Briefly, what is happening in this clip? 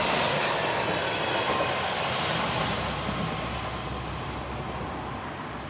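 Chizu Express HOT3500 single-car diesel railcar passing.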